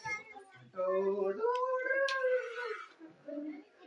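A child's voice making one long drawn-out call that rises slightly and falls back, held for about two seconds, with brief voice sounds around it.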